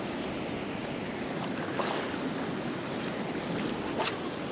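Shallow surf washing over a reef in a steady rush of water noise, with a few brief small splashes.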